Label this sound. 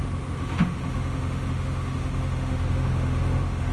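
engine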